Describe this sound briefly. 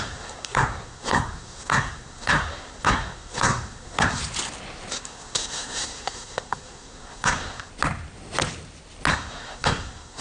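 Hand hammer striking a steel chisel held on a natural-stone paving sett.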